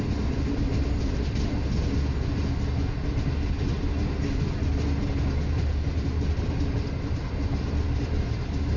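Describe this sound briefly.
Pakistan Railways passenger train running, heard from the coach door: a steady low rumble of wheels on rail with clickety-clack over the rail joints.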